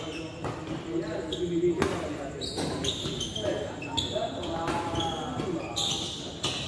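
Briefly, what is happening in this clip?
Badminton doubles rally.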